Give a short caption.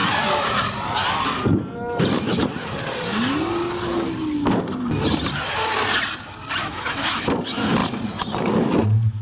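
Radio-controlled monster truck's electric motor whining, its pitch sweeping up and down with the throttle, with sharp knocks as the truck lands and tumbles, and crowd voices behind.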